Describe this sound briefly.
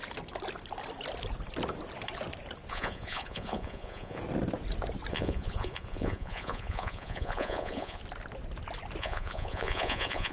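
Kayak paddling: a double-bladed paddle dipping and splashing, water sloshing and dripping against the hull, with small knocks and ticks.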